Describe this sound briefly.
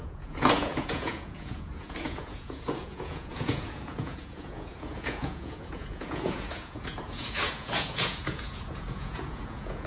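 A long cardboard soundbar box being handled and pried at to get it open.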